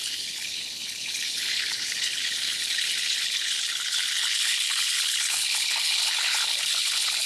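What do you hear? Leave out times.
Masala-coated chicken sizzling in an earthen clay pot, stirred with a wooden spatula.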